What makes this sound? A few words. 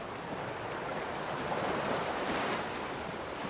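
ocean waves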